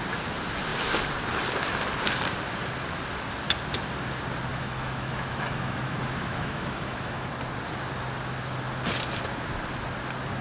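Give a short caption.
Steady outdoor noise with a few sharp clicks and knocks as camp gear is handled and the wood fire pops.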